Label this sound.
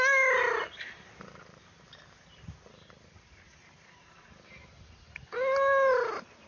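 cat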